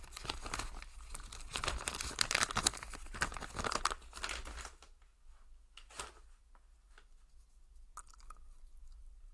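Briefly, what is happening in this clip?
Small dog chewing a Greenies dental treat close to a microphone: crunching and wet chewing with many short clicks of teeth.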